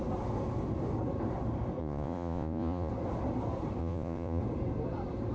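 Running sound of a JR E233-6000 series electric train, heard inside the passenger car: steady rumble of the wheels on the rails with a faint steady hum.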